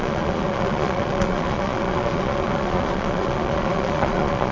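A steady mechanical hum, even in level throughout, with a few faint light ticks.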